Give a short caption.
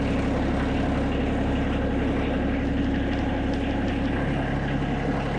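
TYM T254 sub-compact tractor's small diesel engine idling steadily.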